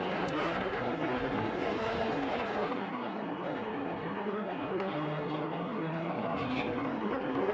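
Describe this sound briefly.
City street traffic: cars passing in a steady wash of engine and tyre noise.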